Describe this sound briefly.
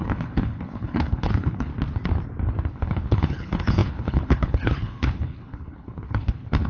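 Aerial fireworks display.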